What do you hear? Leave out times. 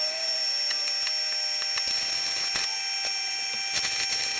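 Scattered metal clinks and knocks.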